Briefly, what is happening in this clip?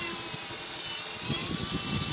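Angle grinder running and biting into metal davit tubing, its motor whine dipping and rising as the load changes.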